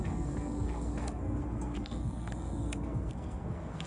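Motor vehicle running: a steady low rumble with a held hum through the first half and a shorter one later.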